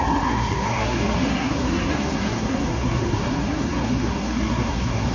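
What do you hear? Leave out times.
1995 Mori Seiki ZL-35MC CNC lathe running with its chuck spinning, a steady machine hum.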